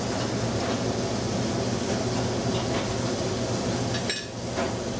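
Steady rushing, hissing noise of a working restaurant kitchen over a low hum, with one short clink about four seconds in.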